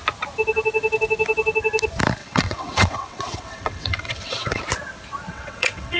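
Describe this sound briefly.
Cisco CP-8945 IP desk phone playing ringtone samples.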